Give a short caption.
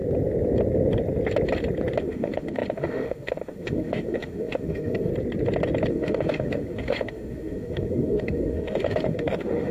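Mountain bike riding fast down a dirt singletrack: a continuous rumble of tyres on dirt, with frequent irregular clicks and rattles from the bike jolting over bumps.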